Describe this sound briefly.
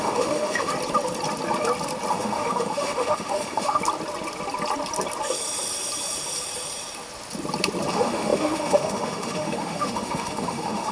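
A scuba diver breathing through a regulator underwater.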